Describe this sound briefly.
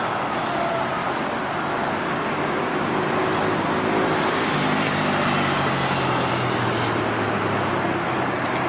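Street traffic, with a city bus's engine running close by.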